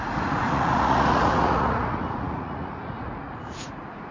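A car driving past close by, its tyre and engine noise swelling to a peak about a second in, then fading as it moves away.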